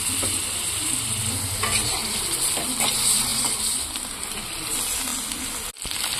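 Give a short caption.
Sliced onions, coconut pieces, dried red chillies and curry leaves sizzling in hot oil in a pan, with a spatula stirring and scraping through them.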